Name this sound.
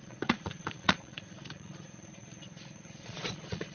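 handling knocks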